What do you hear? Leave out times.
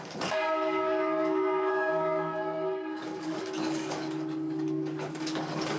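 Hand-rung church bells swinging in the belfry, heard from right beside them.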